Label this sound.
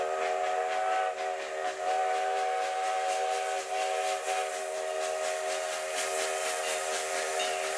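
steam locomotive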